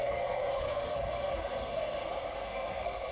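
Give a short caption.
Quasar VHS camcorder's small built-in speaker playing back a home-video tape: a steady hiss with a low hum underneath.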